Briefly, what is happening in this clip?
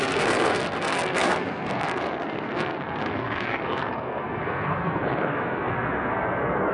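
F-35A fighter jet's single turbofan engine on a low, fast pass.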